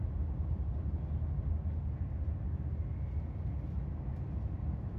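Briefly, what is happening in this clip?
Steady low rumble of an MTR East Rail Line R-Train running, heard from inside the carriage.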